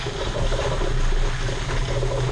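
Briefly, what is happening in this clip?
Jeep Wrangler engine running at low trail speed, its low hum shifting a little with the throttle, while the off-road tyres crunch and crackle over dirt and loose gravel.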